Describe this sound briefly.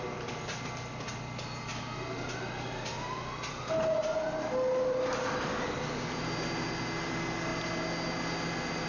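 R-68 subway train at a station platform.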